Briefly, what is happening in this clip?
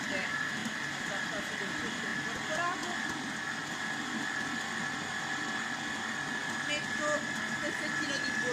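Stand mixer's motor running steadily at raised speed with a continuous high whine, its dough hook kneading bread dough to work in a freshly added egg.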